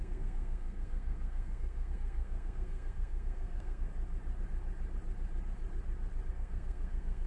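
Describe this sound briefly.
Keys jingling.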